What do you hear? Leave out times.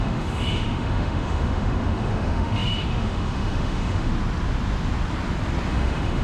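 Steady city road traffic: a continuous rumble of passing vehicles, with a few short high squeaks over it.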